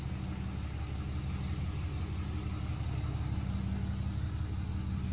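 Pickup truck's Cummins turbo-diesel engine running at low, steady revs while the truck creeps forward at walking pace to park, heard from inside the cab.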